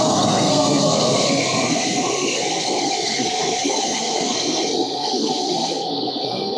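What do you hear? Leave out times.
Small tractor-driven rice mill running: a loud, steady rushing of rice grain and air moving through the huller, polisher and husk blower fan.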